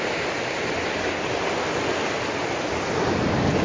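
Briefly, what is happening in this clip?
Sea surf washing against a rocky shore.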